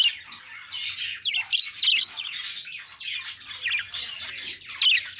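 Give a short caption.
A flock of budgerigars chattering: a dense, unbroken stream of high chirps and warbles, with louder squawks standing out now and then.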